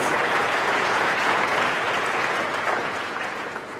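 Audience applauding, dying away steadily over the few seconds.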